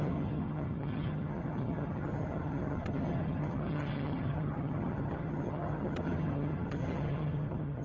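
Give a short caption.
Aerial fireworks shells bursting in a display: about ten sharp cracks at irregular intervals over a steady background rumble.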